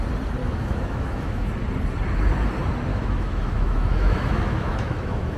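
Street traffic: a steady low rumble with one vehicle passing, swelling from about two seconds in and fading away near the end.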